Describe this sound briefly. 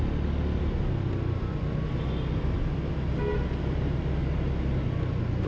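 149cc Kavan S scooter's single-cylinder engine running steadily at low riding speed, a low drone mixed with the rumble of surrounding city traffic.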